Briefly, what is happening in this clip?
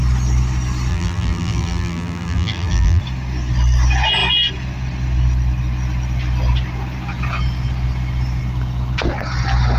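Tata Hitachi backhoe loader's diesel engine running steadily with a low, pulsing rumble as it loads stone, with scattered knocks and clatter of stone.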